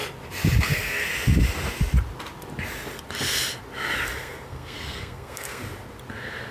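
Breathing and handling noise close to the microphone, with hissy breaths coming and going about once a second and a few dull bumps between about a half and two seconds in.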